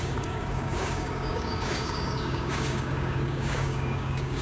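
Straw broom sweeping over a carpet and rugs, a dry swish about once a second.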